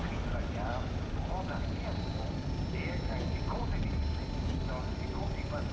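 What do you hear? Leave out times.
Steady low rumble at the ferry dock.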